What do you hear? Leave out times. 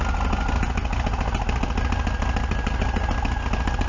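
Turbocharged 1953 Rover Meteorite Mk204 18-litre V8 on its first run.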